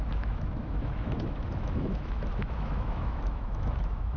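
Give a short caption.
A mountain bike being ridden over rough ground: heavy wind rumble on the microphone, with tyre noise and frequent small rattles and clicks from the bike.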